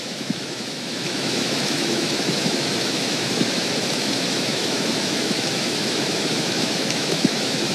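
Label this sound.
rain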